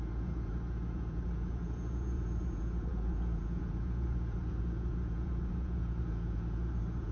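Hankyu electric train heard from inside a car, a steady low rumble and hum as it rolls slowly along the station platform. A faint high whine comes in for a couple of seconds about one and a half seconds in.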